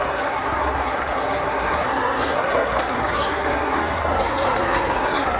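Small garden birds chirping: scattered thin, high calls, with a quick run of about five high notes a little after halfway, over a steady low rush of background noise.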